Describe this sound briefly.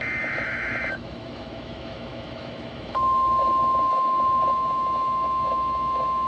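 NOAA Weather Radio receiver sounding a tornado warning alert.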